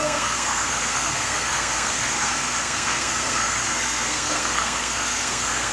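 Pork chops frying in a skillet on the stove, a steady sizzle.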